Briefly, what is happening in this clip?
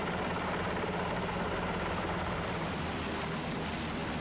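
Helicopter turbine and rotor noise, a steady dense roar that changes abruptly in character a few times.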